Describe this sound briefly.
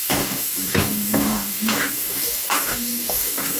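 Fingers scraping and tapping on a stainless steel plate as rice is mixed and eaten by hand, a string of sharp clicks.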